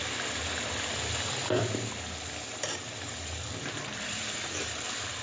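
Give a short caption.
Curry with coconut paste sizzling in a hot kadhai.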